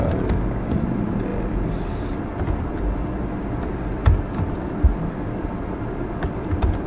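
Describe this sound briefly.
Computer keyboard typing.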